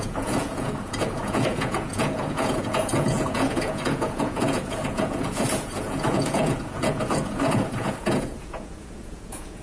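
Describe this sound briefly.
Front-loading washing machine drum turning a wet load of laundry: cloth and water slosh and slap inside the drum in an irregular patter while the water level refills.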